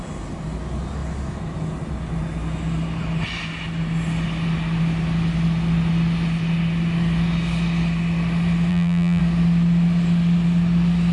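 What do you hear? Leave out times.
Airbus A330-223 freighter being pushed back by its tug: a steady low drone that slowly grows louder and creeps up in pitch.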